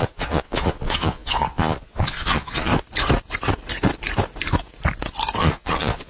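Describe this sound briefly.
Freezer frost crunching as it is bitten and chewed, a dense run of rapid crisp cracks, mixed with a metal spoon scraping and scooping frost in a metal pot.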